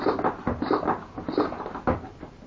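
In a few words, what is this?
pressure sprayer pump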